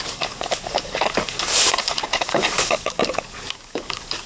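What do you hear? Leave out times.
Footsteps of a person walking on a gritty concrete pad: an irregular run of light scuffs and clicks.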